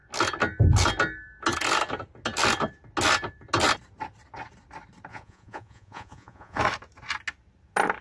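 Hand ratchet with a 10 mm socket clicking as a bolt is worked loose: a run of quick strokes about every half second with a brief metallic ring at first, then lighter clicks and two single strokes near the end.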